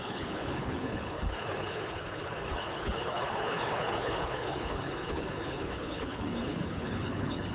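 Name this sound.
foundry noise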